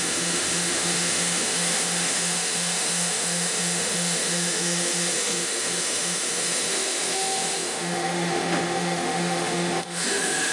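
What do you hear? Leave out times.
A 2006 Mazak Nexus HCN-6000-II CNC horizontal machining center running, giving a steady mechanical hum and whir with a broad hiss.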